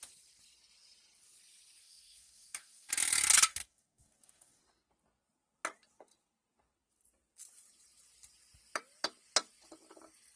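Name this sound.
fidget spinner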